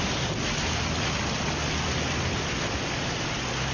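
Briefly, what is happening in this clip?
Toyota Tacoma fording a rocky creek, its front tyre churning through the water in a steady splashing rush, with the engine running low underneath.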